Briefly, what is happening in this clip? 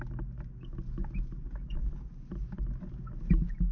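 Wind gusting over the microphone with a low, buffeting rumble that swells and falls, mixed with scattered clicks and rustles from the hang glider and harness being held on launch.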